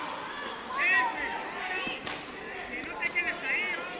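Echoing sports hall during taekwondo sparring: overlapping voices and short high-pitched shouts, the loudest about a second in and a cluster near the end. A few sharp thuds of impacts cut through, the strongest a little past two seconds in.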